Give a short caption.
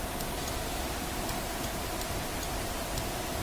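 Scattered faint computer mouse clicks, irregularly spaced, over a steady background hiss.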